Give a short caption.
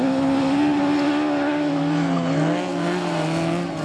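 Several autograss race cars' engines running hard together, their pitches rising and falling as the drivers rev through the bends of the dirt track.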